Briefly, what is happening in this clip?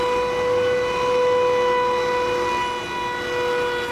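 Router spindle of a gantry wood-slab flattening machine running with a steady high-pitched whine while its surfacing cutter takes a finishing pass across a wood slab, the pitch dipping slightly now and then under load.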